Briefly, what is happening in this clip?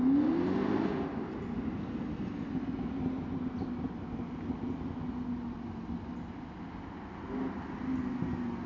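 BMW E39 M5 V8 with its muffler deleted, revving and accelerating hard several times.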